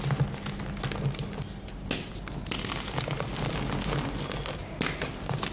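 Hand squeezing and crumbling soft clumps of reformed gym chalk, giving a run of dry, irregular crackles and crunches as the clumps break into dusty powder.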